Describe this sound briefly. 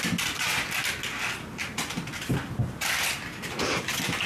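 Bengal kittens playing with crinkle toys: spells of quick crinkling and rustling bursts, mixed with paws and claws skittering on a wooden floor.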